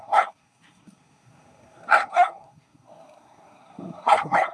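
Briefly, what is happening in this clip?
A small terrier barking at a spiny animal curled up in the grass, in quick runs of sharp barks. Between the runs come longer stretches of growling.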